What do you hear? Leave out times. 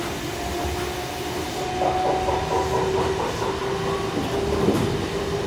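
Inside a heritage S set double-deck electric train accelerating away: a whine rising steadily in pitch over the rumble of the wheels on the rails.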